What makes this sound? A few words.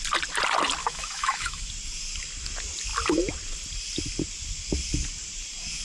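water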